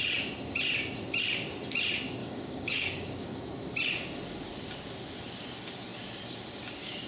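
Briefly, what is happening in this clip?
Tropical forest ambience: a steady background hum of insects with scattered high bird chirps.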